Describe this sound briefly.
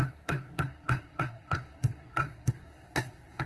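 Wide steel cleaver chopping a heap of sembukan (skunkvine) leaves on a wooden chopping board.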